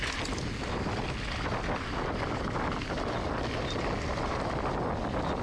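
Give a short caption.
Wind buffeting the camera microphone and knobby tyres rolling over a dirt trail as a Giant Reign full-suspension mountain bike is ridden, with scattered rattles and knocks from the bike over bumps.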